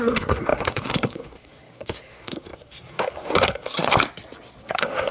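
Stiff board-book pages being handled and turned: a string of knocks, clicks and rubs, the loudest about three and a half seconds in.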